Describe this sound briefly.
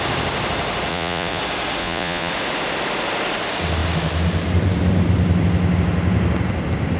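Wind rushing and buffeting the microphone.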